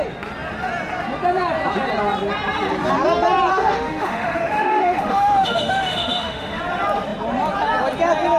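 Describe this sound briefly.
Several men's voices talking and chattering close by throughout.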